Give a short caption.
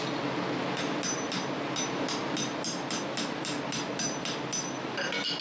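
Hammer striking metal on an ATV's rear axle assembly.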